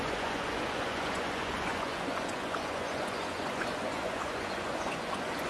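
Steady rush of flowing hot-spring water, with a few faint small pops.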